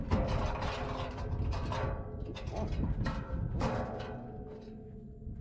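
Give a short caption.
Wire-mesh crab net being handled over a bucket holding metal crab tongs.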